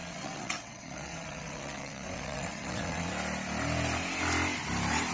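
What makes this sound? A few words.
motorcycle engine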